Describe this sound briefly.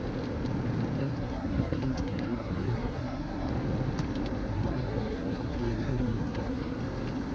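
MacNeil tunnel car wash heard from inside the car: a steady wash of water spray with rotating cloth brushes slapping against the car body.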